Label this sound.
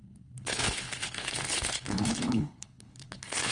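plastic bag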